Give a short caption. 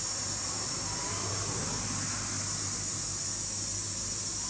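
Steady forest ambience: a continuous high-pitched insect drone over a low, steady motor hum.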